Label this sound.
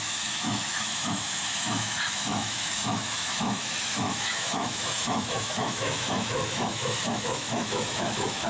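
steam locomotive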